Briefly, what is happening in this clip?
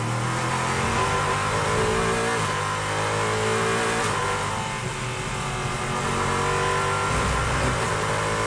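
LMP3 prototype's Nissan 5.0-litre V8 heard onboard at racing speed. It runs high and steady under full throttle.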